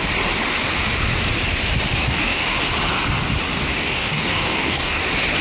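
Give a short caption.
Small waves breaking and washing up on a gravelly beach, with wind buffeting the microphone.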